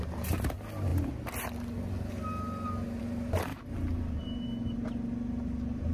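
Car engine running while its tyre slowly rolls over and crushes objects: toothpaste tubes, then an aluminium drink can. Five sharp cracks and crunches are spread across the low hum of the engine, the loudest just before the end.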